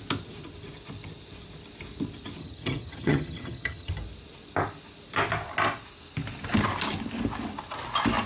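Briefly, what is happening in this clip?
Scattered light clicks and taps of a screwdriver and hands working on a CRT TV circuit board.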